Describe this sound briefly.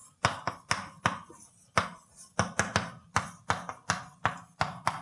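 Chalk writing on a blackboard: a quick, uneven run of sharp taps as each letter is struck and stroked out, with a few short pauses between words.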